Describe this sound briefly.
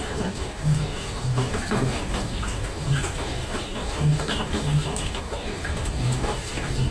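Knife slicing meat on a wooden cutting board, with a few sharp taps of the blade on the board, over a steady background hiss. Chickens and other birds call on and off throughout.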